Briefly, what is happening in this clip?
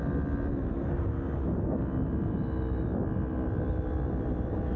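Kawasaki Ninja 250R's parallel-twin engine running under way.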